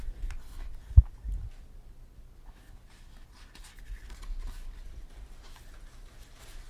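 Paper pages of a photo book being handled and flipped, a soft rustling and riffling of paper, with one dull low thump about a second in.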